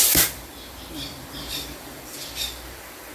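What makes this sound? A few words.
arrow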